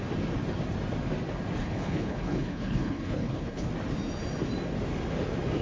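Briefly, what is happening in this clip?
Herzog ballast hopper cars rolling past on steel rail: a steady rumble of wheels on track.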